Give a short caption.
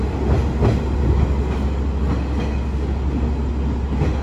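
JNR-era electric commuter train pulling out of a station: a steady motor hum that rises slightly as it gathers speed. Now and then a wheel clicks over a rail joint.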